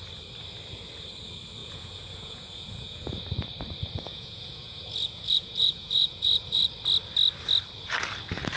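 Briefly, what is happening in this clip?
Night insects such as crickets singing.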